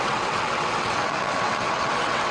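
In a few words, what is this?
vehicle engine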